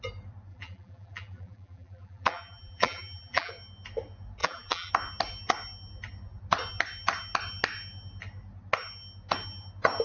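Hand claps beating out a rhythm exercise, a mix of evenly spaced single claps and quicker runs of claps, after a few faint count-in ticks. A high ringing tone sounds over several groups of claps.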